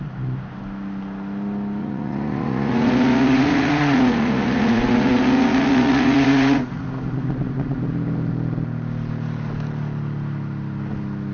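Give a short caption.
Ford FG Falcon XR6's 4.0-litre straight-six through an aftermarket exhaust, heard close to the tailpipe.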